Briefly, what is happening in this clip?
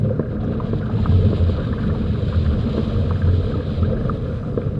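Water rushing and splashing along the hull and outrigger amas of a Hobie Tandem Island trimaran sailing at speed, with wind buffeting the microphone.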